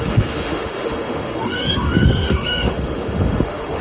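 Wind buffeting the microphone on an open beach, with low rumbling thumps and a quiet wash of small waves. About two seconds in, three short high-pitched calls that rise and fall sound in the distance.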